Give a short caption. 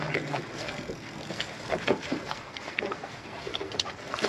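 Waves lapping and slapping against a small aluminium boat hull, with scattered knocks and splashes.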